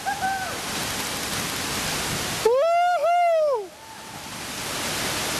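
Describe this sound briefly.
Steady rushing roar of a waterfall pouring into whitewater.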